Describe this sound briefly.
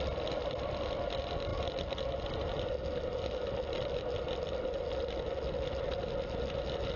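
Wind rushing over the microphone of a handlebar-mounted action camera during a fast road-bike descent, mixed with tyre noise on the asphalt: a loud, steady rush with a droning note running through it.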